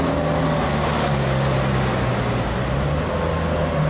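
Ferrari 458 Italia's 4.5-litre V8 with a Kreissieg aftermarket exhaust running at low revs as the car rolls off, a steady low exhaust note with small shifts in pitch.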